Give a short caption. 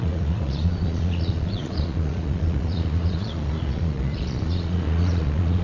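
Small birds chirping: many short, high, falling chirps scattered throughout, over a steady low rumble.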